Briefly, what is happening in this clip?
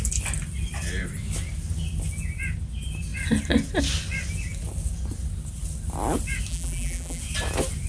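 Newborn black and tan coonhound puppies making little grunty noises and short thin squeaks while they sleep.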